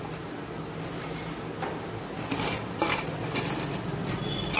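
Crisp fried onions handled and dropped into a stainless-steel mixer-grinder jar from a steel bowl, with scattered light clinks of steel on steel and two sharper clinks close together near the end.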